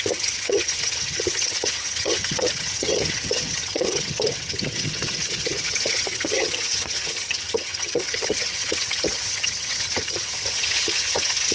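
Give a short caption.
Chopped garlic, chili, ginger and lemongrass sizzling in oil in a steel wok, with a metal spatula scraping and tapping the pan in quick strokes.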